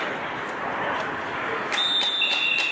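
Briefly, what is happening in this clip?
Sharp, steady referee whistle blasts on a football field.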